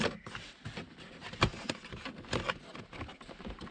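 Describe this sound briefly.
Aftermarket plastic cup holder unit for a BMW E39 being forced into its tight dash opening: plastic clicks, knocks and scraping.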